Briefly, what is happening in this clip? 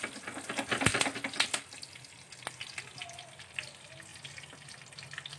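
Curry leaves, dried chilies and mustard and cumin seeds sizzling in hot ghee in a small frying pan.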